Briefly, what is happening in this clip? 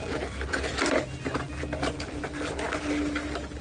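Small cardboard box of Christmas lights being handled and opened by hand: scattered taps, scrapes and clicks of the cardboard.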